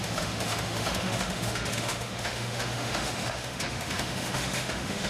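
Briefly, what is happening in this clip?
Keck Gonnerman steam traction engine running steadily while belted to a sawmill, with a steady low hum and a fast, irregular patter of light knocks.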